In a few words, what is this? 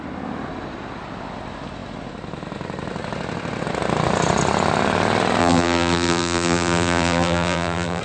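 motorcycle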